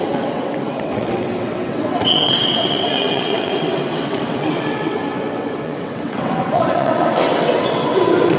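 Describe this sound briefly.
Futsal game in a large echoing sports hall: players' shouts and calls.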